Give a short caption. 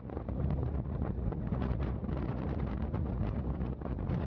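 Wind buffeting the microphone: a steady, loud rumble that stays even throughout.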